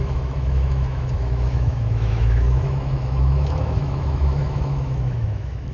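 Range Rover's V8 engine running low as the SUV drives slowly through deep snow on BFGoodrich KO2 all-terrain tyres, a steady low rumble that is loudest in the middle.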